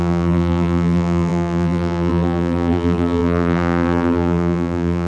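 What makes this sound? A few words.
boat engine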